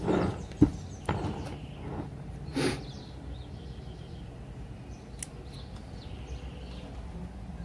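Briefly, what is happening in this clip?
Small scissors snipping the leaves off a Portulacaria afra (elephant bush) stem: several short, scattered snips and clicks, with faint bird chirps behind.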